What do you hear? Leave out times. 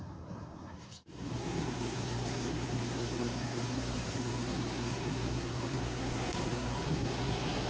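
A steady machine hum.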